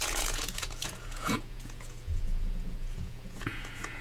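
Trading-card pack wrapper torn and crinkled in the first half-second, followed by quieter handling and a light click about one and a half seconds in.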